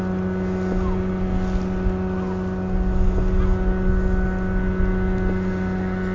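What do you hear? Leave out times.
A steady mechanical hum made of several constant tones.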